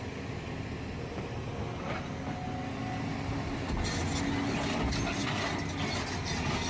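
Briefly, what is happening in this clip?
Crawler excavators' diesel engines running steadily with a constant hydraulic whine.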